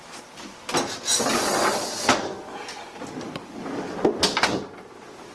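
The bottom freezer drawer of a residential French-door refrigerator slides on its rails with a rushing scrape and stops with a knock about two seconds in. A few sharp clicks and knocks come about four seconds in.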